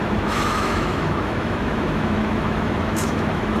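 A person's short breathy exhale about half a second in, over steady low room hiss, with a brief faint hiss later and a spoken word just at the end.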